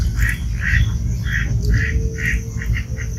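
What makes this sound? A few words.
animal call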